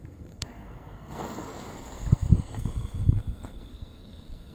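A sharp click, then the fuse of a firework rocket burning with a steady hiss, with low footstep thumps in the middle as the lighter walks away.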